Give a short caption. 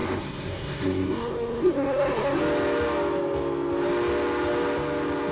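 Steam locomotive: a steady rushing hiss of steam.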